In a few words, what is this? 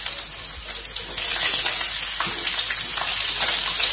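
frying oil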